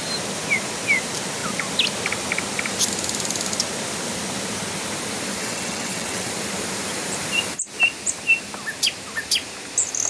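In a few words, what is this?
stream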